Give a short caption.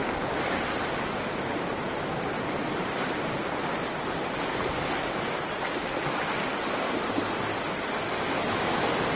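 Sea waves washing over shoreline rocks, with wind buffeting the microphone.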